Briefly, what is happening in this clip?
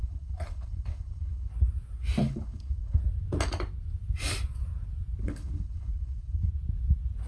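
Tableware being handled on a wooden table: scattered knocks and clicks as a sauce bottle is set down and a sauce dish and chopsticks are moved.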